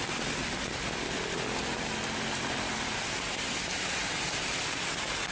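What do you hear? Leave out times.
Heavy rain falling steadily on the road and surfaces, a constant hiss. Vehicles pass on the highway.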